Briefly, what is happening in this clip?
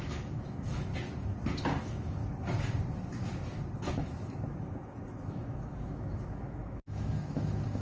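Thick tomato and plum chutney sizzling faintly in a nonstick wok over a gas burner, almost cooked down.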